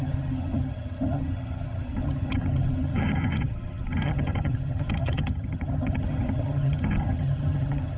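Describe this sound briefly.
Off-road 4x4 driving a rough, rutted trail: the engine runs low and uneven, swelling and dipping.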